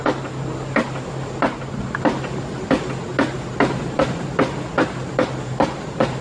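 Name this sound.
chopping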